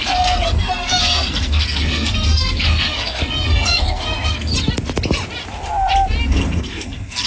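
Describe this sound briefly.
Aviary birds calling together: canaries and zebra finches twittering and chirping.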